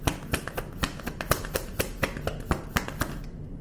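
Tarot deck being shuffled by hand: a quick, even run of sharp card clicks, about five a second, that stops about three and a half seconds in.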